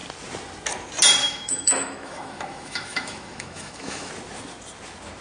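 Small metal parts and tools clinking and tapping on a Ford 800 tractor's clutch pedal linkage as it is adjusted by hand. A few sharp, ringing clinks come about a second in and just before two seconds, followed by lighter taps and rattles.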